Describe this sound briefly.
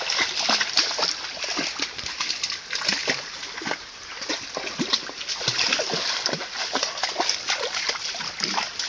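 A Cane Corso wading and pawing through a shallow, rocky creek, the water splashing irregularly under her feet.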